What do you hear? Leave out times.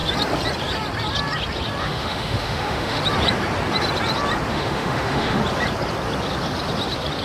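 A flock of long-tailed ducks calling, many short overlapping calls over a steady wash of sea water.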